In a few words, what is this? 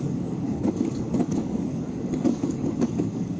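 train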